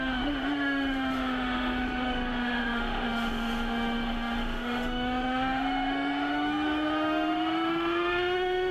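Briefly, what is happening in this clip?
Suzuki sport bike's engine running hard at high revs, heard from on board.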